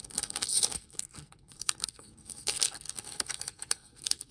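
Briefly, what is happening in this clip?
Foil trading-card pack wrapper being torn open and crinkled by hand: a run of irregular sharp crackles and rips.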